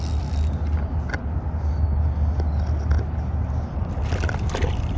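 A hooked crappie splashing at the water's surface beside a boat while it is reeled in: a few short splashes, the clearest about four seconds in, over a steady low rumble.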